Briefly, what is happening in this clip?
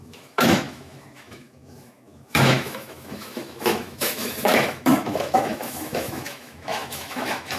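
Packages and other goods being put into the lower shelf of a wooden kitchen cabinet: rustling and handling noise broken by sharp knocks.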